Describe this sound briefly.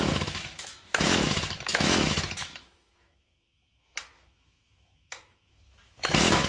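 Recoil starter of a two-stroke hedge trimmer being pulled over and over on a cold, choked engine.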